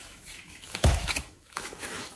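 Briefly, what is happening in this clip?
Hands squishing, stretching and pressing a large mass of clay-mixed glossy slime against a tabletop: irregular wet squelches, crackles and pops of trapped air, with thuds as it is pushed down.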